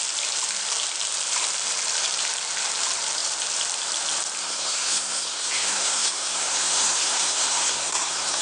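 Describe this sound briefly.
Wet ground onion, green chilli and mint paste frying in hot oil in a pan: a loud, steady sizzle full of crackling as the water in the paste boils off.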